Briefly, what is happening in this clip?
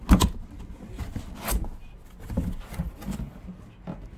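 Cardboard box being opened and unpacked by hand: packing tape and cardboard tearing, with irregular rustles, scrapes and sharp snaps as the packaging is pulled apart.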